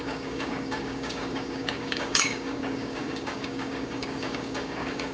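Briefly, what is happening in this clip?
Occasional small metallic clicks and clinks as a screwdriver nudges the variable-geometry vanes of a 6.0L Powerstroke turbo's turbine housing back into line, over a steady hum.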